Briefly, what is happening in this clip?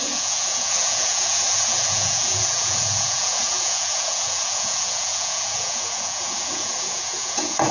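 Grated bottle gourd frying in hot ghee in a metal kadhai: a steady sizzle.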